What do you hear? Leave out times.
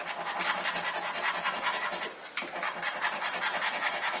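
Rapid scraping as the silver coating is scratched off a paper scratchcard, in three bouts of quick back-and-forth strokes with short pauses between them.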